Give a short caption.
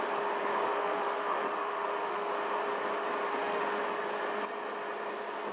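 Honda Helix CN250 scooter cruising at highway speed, about 55 mph: a steady rush of wind and road noise with a quiet, steady engine hum underneath.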